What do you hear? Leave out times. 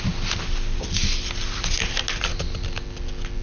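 Newspaper pages rustling and crackling as they are handled and laid flat on a desk, in a run of short irregular crinkles, with a faint steady hum underneath.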